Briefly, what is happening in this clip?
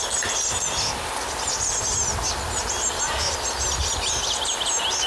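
Nestlings calling at the nest.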